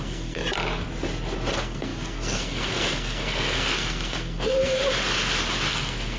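Tissue paper rustling and crinkling as it is pulled out of an opened cardboard box, after a couple of sharp clicks from the box near the start.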